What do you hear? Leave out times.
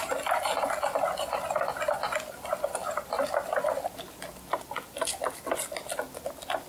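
Wire whisk beating egg yolks and sugar in a glass bowl over a hot water bath, a zabaglione being whipped: rapid, continuous clicking and scraping of the wires against the bowl.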